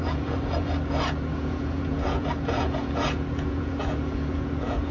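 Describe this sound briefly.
A small file is worked in a run of short, irregular strokes across the steel fret ends of an Ibanez SR305EDX five-string bass, dressing down fret ends that stick out sharp at the fingerboard edge. A steady low hum runs underneath.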